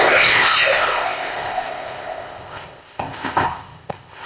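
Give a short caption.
Porter-Cable sliding compound miter saw running and its blade cutting through a wooden board, in four bursts with short gaps between them.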